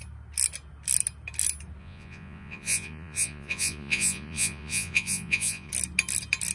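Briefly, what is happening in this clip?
Ratcheting wrench clicking as a bolt and nut are run down on a mower hitch bracket.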